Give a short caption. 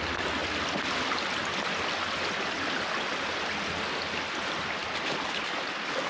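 Water running along a small canal: a steady, even rushing, with a few faint clicks over it.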